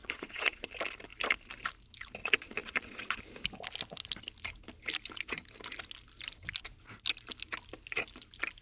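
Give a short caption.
Close-miked eating sounds: creamy bacon pasta being slurped and chewed wetly, with clicks of chopsticks and a spoon. A few louder slurps stand out.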